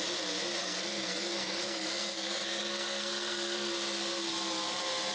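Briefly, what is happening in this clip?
Supercharged engine of a Chevrolet four-wheel-drive pulling truck at full throttle, dragging the sled down the track.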